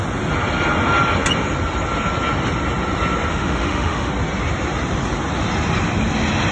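Steady rumbling roar of airliner jet engines across the apron, with a faint high whine from about a half to two and a half seconds in.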